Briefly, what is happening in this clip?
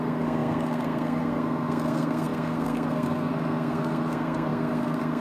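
Electric trolling motor on a bass boat running at a steady speed, a constant even hum.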